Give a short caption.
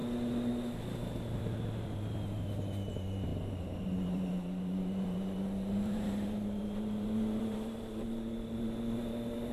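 Triumph Street Triple 675R's inline three-cylinder engine through an Akrapovic exhaust, riding on the road.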